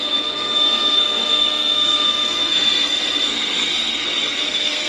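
Jet airliner engines running: a steady high whine over a rushing noise, cutting in abruptly.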